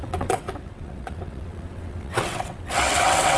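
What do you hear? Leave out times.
A few light clicks as a socket goes onto a 10 mm bolt.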